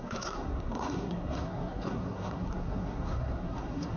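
A crunchy fried bodi (lentil dumpling) being bitten and chewed: a couple of sharp crunches just after the start, then fainter crackling chews.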